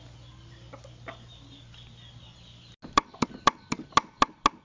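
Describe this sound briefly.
Steel cleaver chopping snail meat on a round wooden chopping block.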